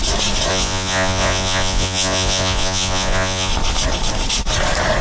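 Water brush stroked back and forth over shimmery white watercolour cardstock, a faint, quick, rhythmic brushing. The paper is being wetted all over with plain water before any colour goes on.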